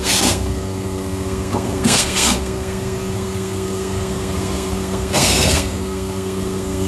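Cordless drill-driver whirring in short bursts as it backs screws out of an AC outdoor unit's cover panel: a double burst at the start, another double burst about one and a half seconds in, and one about five seconds in. Under it, the LG inverter outdoor unit runs with a steady hum.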